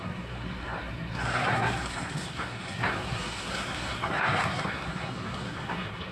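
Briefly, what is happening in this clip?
Kobelco long-reach excavator working, its diesel engine running steadily under a low drone.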